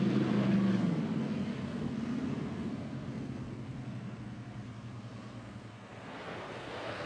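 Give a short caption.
High-performance powerboat engines running at full throttle on passes by the camera.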